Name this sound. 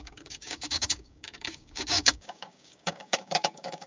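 impact driver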